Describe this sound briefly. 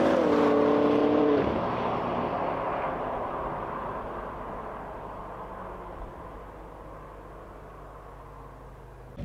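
Tuned BMW M5 F10's twin-turbo V8 with Akrapovic exhaust accelerating flat out through the gears, its note rising from far off.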